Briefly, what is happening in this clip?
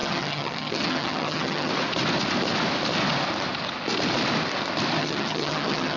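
Starmine fireworks barrage: aerial shells bursting in rapid succession, a dense run of booms and crackling, with fresh volleys setting in several times.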